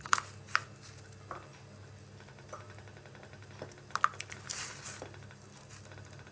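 Potato fingers being stirred by hand in water in a stainless steel pot: a few light clicks and small splashes, mostly early and around the middle, over a low steady hum.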